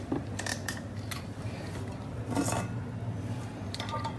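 Metal frying pans clinking and knocking lightly against each other as one pan is set upside down over another and the pair is turned over, with a low steady hum underneath.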